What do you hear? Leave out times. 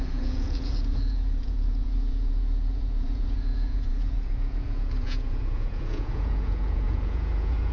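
Sisu truck's diesel engine running under way, heard inside the cab as a steady low drone with road noise.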